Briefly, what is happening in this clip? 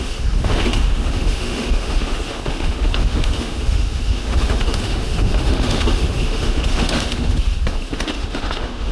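Santa Cruz Bronson mountain bike ridden fast down dirt singletrack: tyres rolling and crunching over dirt and rock, with scattered knocks and clatters as the bike goes over bumps, over a steady low rumble.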